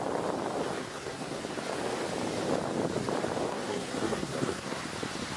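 Skis sliding and scraping over packed snow, a steady grainy hiss.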